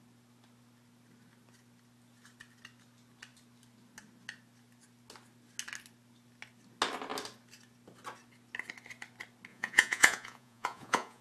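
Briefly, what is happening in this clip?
Handling noise from an Apple EarPods plastic case and its packaging: irregular clicks, scrapes and rustles of plastic as the earbuds and their cord are pulled out of the moulded tray.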